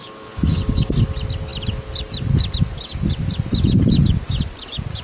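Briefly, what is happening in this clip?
Pied kingfisher calling.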